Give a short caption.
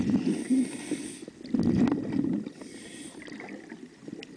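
A scuba diver breathing through a regulator, heard underwater: slow cycles of a hissing inhale and a long bubbling exhale.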